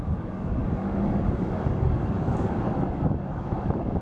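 Red-and-white high-floor tram with a trailer car passing close by, its wheels running on the rails in a loud, steady rumble.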